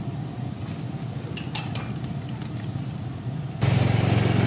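A few light clinks of bowls and utensils at a noodle cart over a low steady hum. Near the end a motor scooter engine comes in suddenly, loud and steady.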